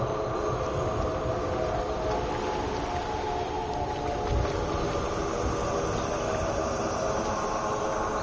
Forest jungle nature dark Atmo
Ghost, Movie, Outdoor, Birds, nature, Strange, Fantasy, ambience